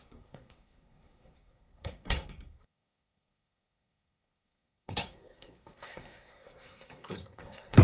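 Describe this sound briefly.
Door and keys sounds in a small room: keys jangling, a door handled and shut, and several dull thuds.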